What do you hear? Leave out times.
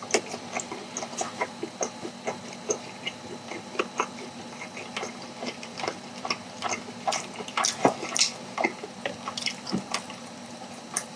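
A person chewing sauce-coated charcoal-grilled chicken.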